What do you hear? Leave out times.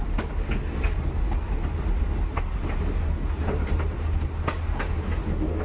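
A railroad car rolling along jointed track: a steady low rumble from the wheels on the rails, with irregular sharp clicks and knocks as the wheels pass rail joints.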